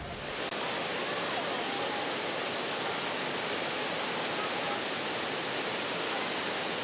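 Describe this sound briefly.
Waterfall cascading down rocks: a steady, even rush of falling water.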